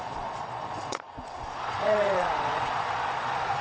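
A single sharp crack of a cricket bat striking the ball about a second in, followed by low crowd noise from the ground.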